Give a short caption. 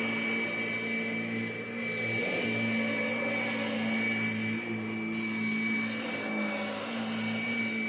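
Kirby G10 Sentria upright vacuum cleaner running while it is pushed back and forth over carpet: a steady motor hum with a high, even whine above it, the pitch and level dipping slightly now and then as it moves. Its motor is one taken from a 2011 Sentria.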